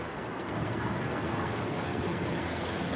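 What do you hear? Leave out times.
Vintage electric tram rolling past close by on street track, its wheels rumbling and clicking over the rails.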